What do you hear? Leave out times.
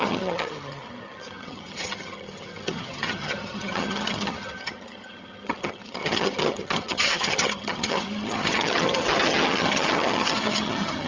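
Scrap car bodies being torn apart by loader-mounted engine-puller forks: repeated metal crunching, snapping and screeching as the engines are wrenched out, with the loader's engine running low underneath.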